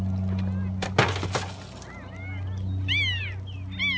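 Rubbish and plastic bags crackling and rustling as they are pulled about, loudest about a second in. From about two seconds in, a puppy cries with several short, high-pitched whimpering squeals that rise and fall.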